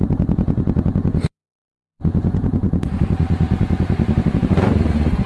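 Kawasaki Z650's parallel-twin engine running at low revs under slow riding, a steady rapid throb. The sound cuts out completely for under a second about a second in, and a brief hiss comes near the end.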